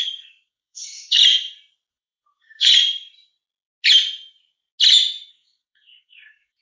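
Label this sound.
budgie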